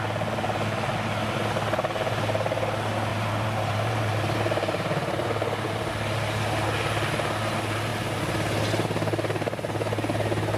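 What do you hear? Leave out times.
Airbus Super Puma military helicopter lifting off and hovering low, its twin turbines and main rotor at high power: a steady, loud, deep rotor drone under a broad roar.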